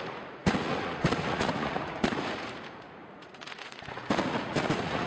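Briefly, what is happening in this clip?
Aerial firework shells bursting one after another in a fireworks display: many sharp bangs in quick succession over a dense wash of noise, swelling and thinning in waves.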